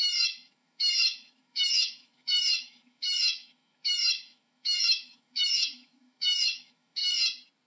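Eurasian bullfinch calling: one short, harsh call repeated at an even pace, about twelve times, a little over one call a second.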